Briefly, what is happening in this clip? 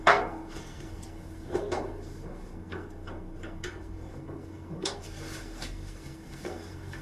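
Irregular clicks, knocks and scraping of hands and a screwdriver working on a gas water heater's brass water-valve assembly.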